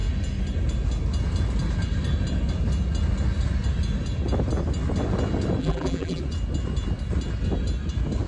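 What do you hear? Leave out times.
Union Pacific freight train of covered hopper cars rolling past close by: a steady low rumble of wheels on rail, with uneven surges of rattling and clanking from the cars and trucks.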